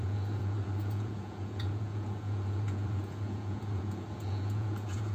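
Steady low mechanical hum, like a running fan, with a few faint clicks of a knife touching a steel plate while cutting soft barfi.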